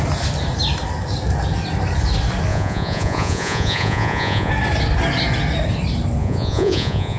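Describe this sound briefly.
Garden ambience: scattered short bird chirps over a steady low rumble and a constant high-pitched whine.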